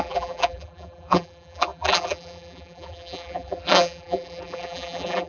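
Side latches of a folding solar-panel suitcase being unclipped: a few light clicks, then one sharp, much louder snap about three and a half seconds in as a latch springs open.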